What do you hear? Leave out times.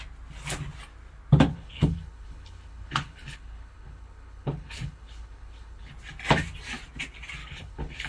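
Gloved hands handling a cardboard card box and its foam insert: rubbing, rustling and scattered light knocks.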